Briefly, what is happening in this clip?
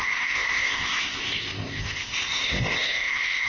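A steady, high-pitched animal chorus of calling frogs and insects at the riverbank, one unbroken tone.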